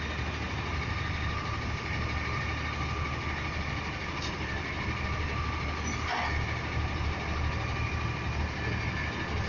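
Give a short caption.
Garbage truck engine running steadily at a distance, with a faint steady whine above the rumble.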